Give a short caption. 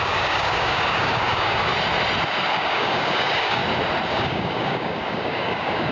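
Airbus A330-300 twin jet engines on the landing rollout.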